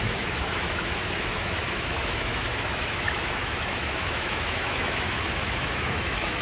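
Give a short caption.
A dense mass of baby catfish splashing and churning at the water's surface as they feed: a steady hiss of fine splashing.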